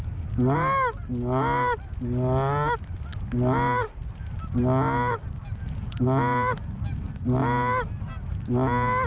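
A hand-blown Canada goose call honking at an incoming flock of Canada geese. It gives about eight loud honks about a second apart, each a short note that bends up and then down, over a steady wind hiss.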